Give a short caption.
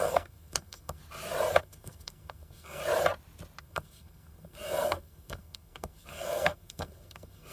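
A hand-held scoring tool rubbed back and forth over cardstock on a grooved scoring board, pressing it into the grooves row by row to crimp out the crumples.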